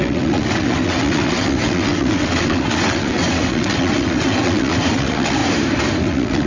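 Noodles frying in hot oil in a wok, sizzling with irregular crackles and pops over a steady low rumble.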